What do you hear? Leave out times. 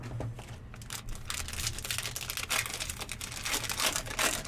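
Sports trading-card packs being opened and handled: crinkling wrappers and quick clicking, flicking cards, coming in dense, irregular bursts with short lulls.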